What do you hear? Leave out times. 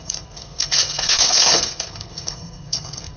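A few sharp plastic clicks and taps as a trading card is slid into a rigid top loader and set down.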